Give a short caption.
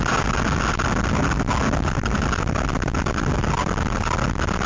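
Race car's engine running hard under load, heard from inside the cabin, very loud and steady, with the rush of the car over the loose dirt course mixed in.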